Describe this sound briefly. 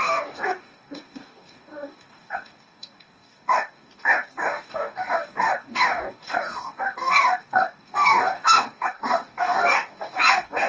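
Three-week-old Entlebucher Mountain Dog puppies whining and yipping in many short, overlapping high calls.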